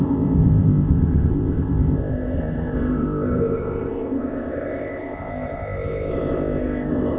Organ concert Marienkirche - 6/7 Organ concert Marienkirche
06 Felix Bartholdy Mendelssohn_ Andante Tranquillo A-Dur & Andante D-Dur